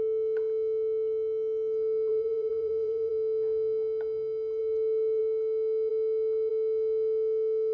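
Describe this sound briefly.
A 440 Hz pure tone from a phone's Phyphox tone-generator app, resonating in the air column of a glass jar that is filling with tap water.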